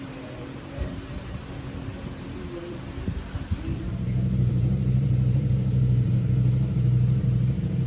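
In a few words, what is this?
motorcycle engine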